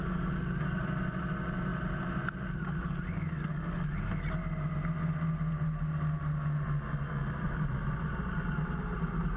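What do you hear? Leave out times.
Motorcycle engine running under way, with wind and road noise. Its pitch shifts up and down a few times as the throttle and speed change.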